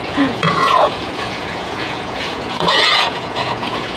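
Someone eating by hand from a plate of fresh fern salad: two sharp clicks about two seconds apart, each followed by a brief crackle.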